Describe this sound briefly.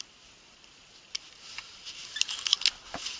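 Footsteps crunching through dry, frosty grass and reeds.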